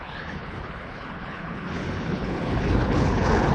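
Road traffic noise with wind on the microphone, rising to a louder low rumble in the second half as a lorry towing a loaded trailer passes close by.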